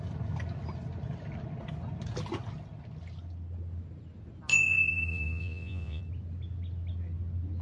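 A single clear bell-like ding about halfway through, ringing out and fading over about a second and a half, over a low steady hum.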